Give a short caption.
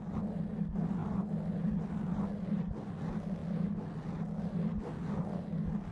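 Long natural fingernails scratching fast and roughly on a foam microphone windscreen, right on the mic: a dense, continuous scratching with a steady low rumble underneath.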